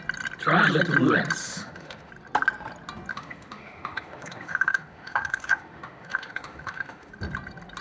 Møhlenpris, Bergen, Norwegen - Bergen - science center Vilvite, food roboter 02
a second recording of the same roboter - more close and direct.
international sound scapes - topographic field recordings and social ambiences